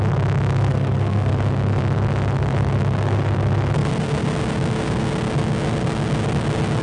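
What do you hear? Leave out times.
Loud, dense droning soundtrack with steady, engine-like low tones held underneath.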